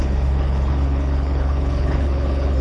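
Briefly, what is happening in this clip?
Skid steer loader's engine running steadily at high revs.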